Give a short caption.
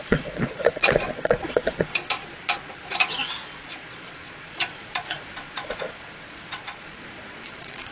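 Scattered metal clinks, taps and knocks of hand tools and engine parts at the camshaft gear of a Cummins 5.9 24-valve diesel.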